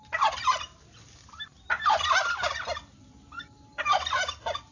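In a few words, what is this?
poultry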